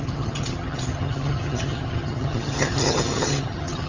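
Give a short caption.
Two people eating cup noodles.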